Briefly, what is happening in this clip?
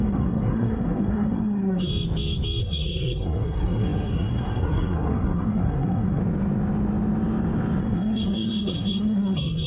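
Yamaha R15M motorcycle's single-cylinder engine rising and falling in pitch as it accelerates and eases off, with wind rushing over the microphone.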